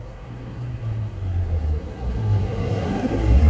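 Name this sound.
vehicle engine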